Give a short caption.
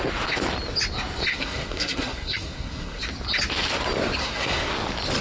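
Magpies calling around the campsite: short calls repeated many times at irregular intervals, several birds overlapping.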